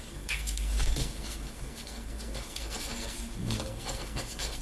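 Felt-tip marker writing on a sheet of paper: faint, scratchy strokes, with a light knock about half a second in.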